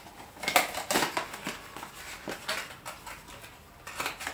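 Hands handling a watch box and its packaging while taking the watch out: a run of short clicks, taps and rustles, busiest about a second in, with a few more taps later on.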